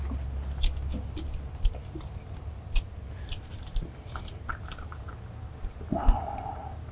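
Irregular small metallic clicks and clinks of a wrench and a high-pressure oil line fitting being handled and threaded onto a cylinder-head port. One brief muffled sound comes near the end.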